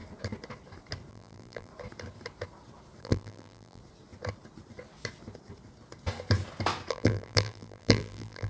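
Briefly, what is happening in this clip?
Wooden rolling pin rolling out dough on a granite countertop.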